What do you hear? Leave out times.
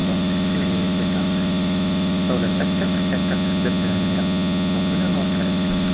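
Steady electric hum of a simulated motor running in a circuit-simulation program.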